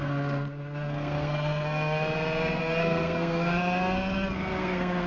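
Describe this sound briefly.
Two-stroke racing kart engine, heard from on board, running hard with its note climbing along the straights and dropping as it slows for corners.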